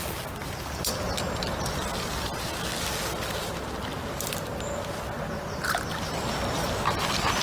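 Fishing rod and reel being handled and settled on rod rests: a sharp click about half a second in, then scattered light clicks and rustles, over a faint steady outdoor background.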